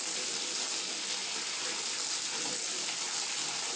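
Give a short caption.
Garden hose spraying a steady jet of water, a continuous hiss as the spray strikes the wall and the concrete ledge.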